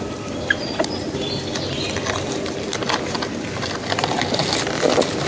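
Scattered light taps and rustles of macaques moving over stone and dry leaves, with two louder short knocks near the end.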